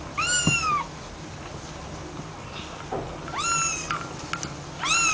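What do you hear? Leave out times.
Kittens mewing.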